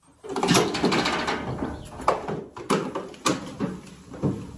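Calves' hooves clattering on a livestock trailer's metal ramp and floor as they are unloaded, a busy scramble followed by a run of sharp knocks.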